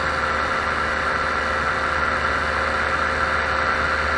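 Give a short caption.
Paramotor engine and propeller running steadily in flight: an even drone with a strong, steady high tone on top, with no change in pitch or level.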